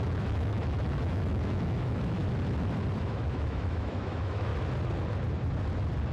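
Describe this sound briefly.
Four Blue Angels F/A-18 jets taking off together in diamond formation on afterburner.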